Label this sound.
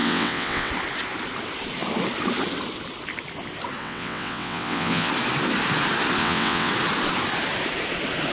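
ocean waves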